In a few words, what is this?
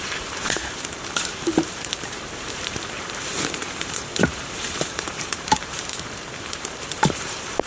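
rain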